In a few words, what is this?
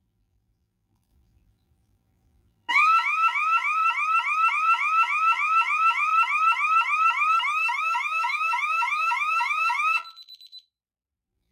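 alarm siren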